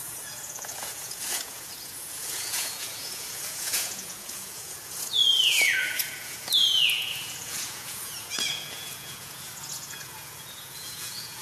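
Two high animal calls a little over a second apart, each falling steeply in pitch with a short held end, over a quiet outdoor background. A single sharp click follows about a second later.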